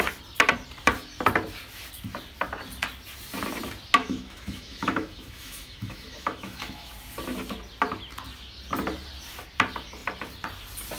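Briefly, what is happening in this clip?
A rolling pin knocking and rubbing against a board as dough is rolled out.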